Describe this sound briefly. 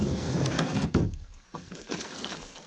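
Plastic sit-on-top kayak dragged across grass and over rocks.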